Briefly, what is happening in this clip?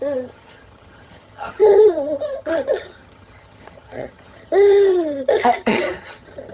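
An eight-and-a-half-month-old baby laughing and babbling in several high-pitched bursts with short quiet gaps between them.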